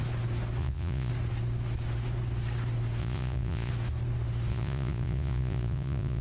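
Steady low hum with an even rushing noise over it: the ambient drone of the found-footage film's soundtrack.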